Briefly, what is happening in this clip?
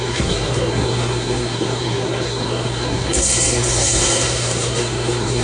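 Steady electrical hum with household handling noises.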